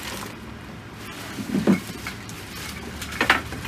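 Packaging being handled: rustling of plastic wrap and a padded carry bag, with a dull thump about two seconds in and a sharper knock about three and a half seconds in.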